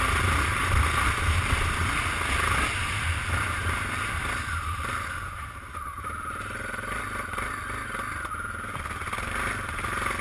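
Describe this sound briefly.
Motorcycle engine running as the bike is ridden along a gravel dirt track. The level rises and falls with the throttle.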